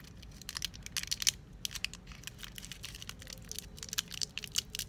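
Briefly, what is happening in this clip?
Irregular small clicks, crackles and rustles of things being handled, over a steady low hum.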